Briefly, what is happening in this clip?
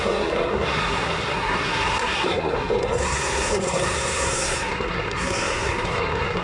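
Huina 1550 RC excavator's electric motors whining as the arm works and lifts a log.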